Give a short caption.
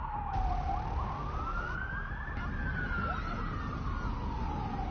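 A siren wailing.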